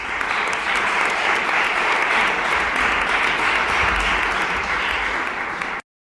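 Audience applause, a steady dense clapping that starts just after the talk's closing thanks and cuts off suddenly near the end.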